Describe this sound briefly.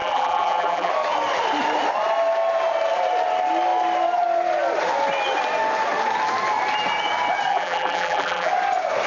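Audience applauding, with many voices cheering and calling out over the clapping.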